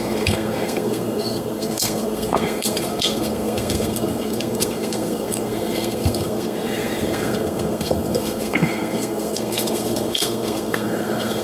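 Plastic parts of a Transformers Twin Twist action figure clicking and snapping as its joints are turned and folded by hand during transformation: scattered single clicks over a faint steady hum.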